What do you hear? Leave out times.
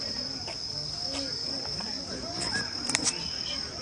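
Insects chirring outdoors: a steady, high, continuous buzz like crickets.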